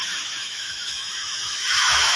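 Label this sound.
ocean waves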